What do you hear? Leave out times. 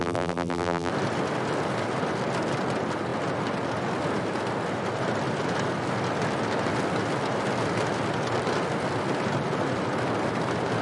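Steady rain falling on a corrugated tin roof: a dense, even patter with no letup.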